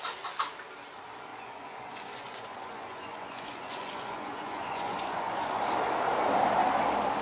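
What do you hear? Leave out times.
Insects chirring steadily in a high, thin tone.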